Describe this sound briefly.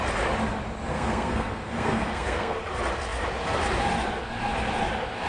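Tokyu Toyoko Line electric train passing close by over a level crossing: a steady rush and rumble of wheels on rail.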